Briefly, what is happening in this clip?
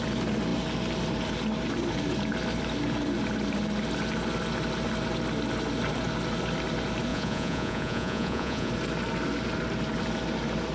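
Dough strips frying in hot corn oil in a skillet: a faint, steady sizzle with fine crackling.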